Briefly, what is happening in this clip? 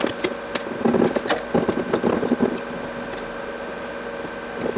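Small clicks, taps and rustles of hands handling capacitor leads, solder wire, the soldering iron and the circuit board in a metal helping-hands clamp. The sounds come in scattered clusters over a faint steady hum.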